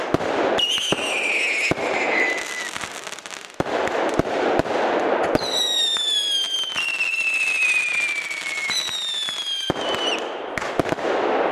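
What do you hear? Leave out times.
Svea Fireworks 'Wild Cats' firework battery firing shot after shot, with sharp launch pops and dense crackling from the bursting stars.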